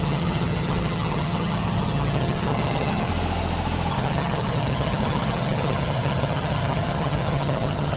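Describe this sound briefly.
John Deere 5050D tractor's three-cylinder diesel engine running steadily while driving a rotavator through deep mud.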